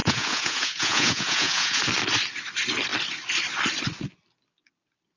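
A loud burst of rustling, crackling handling noise close to the microphone, starting suddenly and cutting off about four seconds in.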